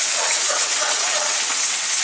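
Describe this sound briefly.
Steady rain falling on wet pavement and puddles: an even, unbroken hiss. Faint distant voices can be heard under it.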